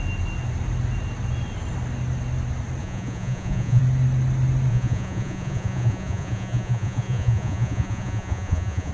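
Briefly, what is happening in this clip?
Road traffic on a main road.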